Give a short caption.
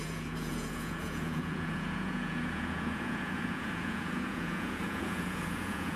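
CrossCountry Voyager diesel-electric multiple unit pulling out, its underfloor diesel engines running with a steady low hum.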